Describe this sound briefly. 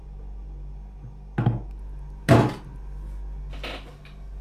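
Knocks and clunks of glasses and the tap at a kitchen sink, about six of them.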